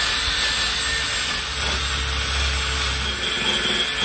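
Steel wire brush driven by a drill, scrubbing the gasket surface of a Dodge 2.7L V6 cylinder head clean: a steady, unbroken scouring.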